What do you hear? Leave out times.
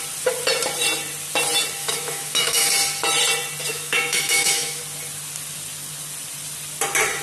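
Onion-tomato masala frying in a kadai while freshly added roasted spice powder is stirred in with a stainless steel spatula. The spatula scrapes and clinks against the pan.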